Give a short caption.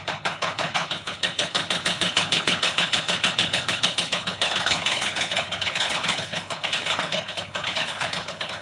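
Homemade electric-motor-driven magnet flapping engine with a bicycle ratchet, running.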